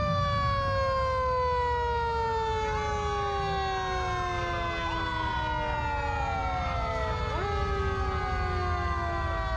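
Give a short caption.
Several fire truck sirens sounding at once, loud and overlapping: quick rising whoops and long, slow falling wails, over the low rumble of the passing trucks' engines.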